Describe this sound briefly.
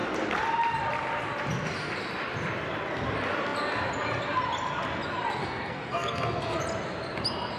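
Live court sound of a basketball game in a gym: the ball bouncing on the hardwood, short high sneaker squeaks, and spectators' and players' voices and shouts running underneath.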